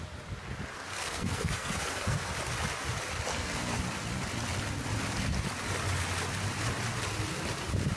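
Wind rushing and buffeting on a phone microphone, swelling about a second in, with several low thumps from gusts. A low hum sits underneath around the middle.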